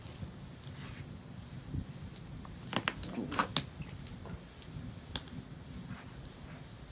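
Scattered sharp clicks and light taps, with a quick cluster of them about two and a half to three and a half seconds in.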